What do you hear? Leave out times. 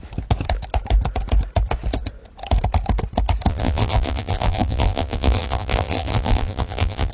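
Hard, fast typing on a laptop keyboard.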